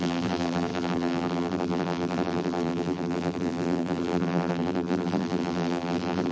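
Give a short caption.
Passenger express train passing close by.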